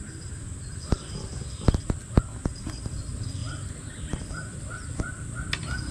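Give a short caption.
Birds calling over and over in the background, short falling notes repeated in runs, over a steady high insect drone. Occasional sharp knocks and taps as fishing tackle is handled on a wooden deck.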